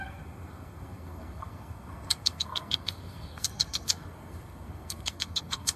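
A deer browsing close by: clusters of sharp clicks and snaps from shrubs and twigs as it feeds, in four short runs over a few seconds.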